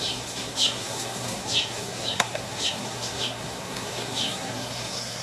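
Small birds chirping in short falling notes, with a quick twittering run near the end, over a steady low hum. One sharp metallic click about two and a half seconds in, a hex key on the footpad screws.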